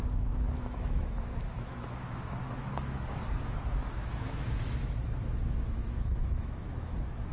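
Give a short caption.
2016 Mercedes-Benz GLC250 4Matic's turbocharged 2.0-litre four-cylinder petrol engine idling steadily, heard from behind the car at its exhaust, with wind buffeting the microphone.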